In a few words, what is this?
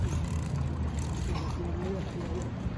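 rumble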